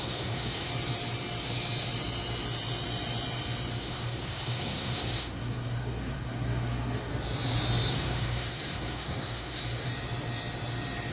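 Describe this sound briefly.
Continental bench grinder running with a steady motor hum, its wheel working the edges of an aluminium dashboard panel.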